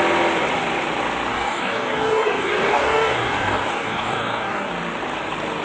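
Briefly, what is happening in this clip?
Early-1990s Mercury 25 hp two-stroke tiller outboard under way at high throttle.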